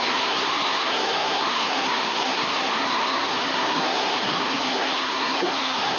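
Steady rush of water spilling down a small waterfall on a drainage canal, an even hiss without breaks.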